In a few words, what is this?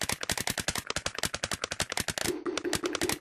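clicking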